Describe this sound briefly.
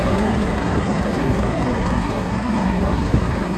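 Scania 460R tractor unit's 13-litre straight-six diesel idling steadily.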